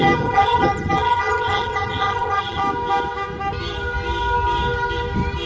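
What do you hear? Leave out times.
Car horns held and honking in a celebratory motorcade, over a rumble of vehicles.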